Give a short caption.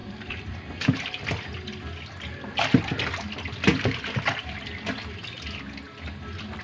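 Live fish thrashing in shallow water in a plastic bucket.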